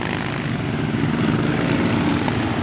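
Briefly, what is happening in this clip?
A procession of cruiser motorcycles riding past at a steady speed, their engines blending into one continuous rumble.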